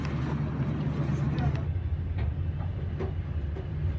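Passenger train running, a steady low rumble heard from inside the carriage.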